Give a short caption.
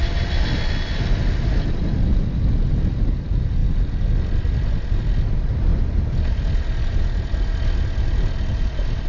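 A car driving, with a steady low rumble of engine and road noise.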